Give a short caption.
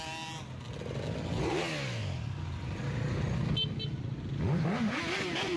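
A stream of motorcycles (adventure tourers, cruisers and sport bikes) riding past one after another, their engines running steadily.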